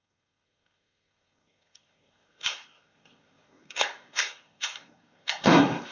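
Sharp metallic clacks from the Chiappa PAK-9 9mm AK pistol being handled on the rest: one about two and a half seconds in, then four quicker ones. Near the end comes a single loud 9mm gunshot from the blowback pistol, with a short echoing tail.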